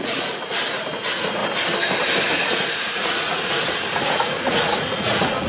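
Steam-hauled passenger train passing close by, its wheels clacking over the rail joints in irregular knocks. A high hiss joins from about three seconds in.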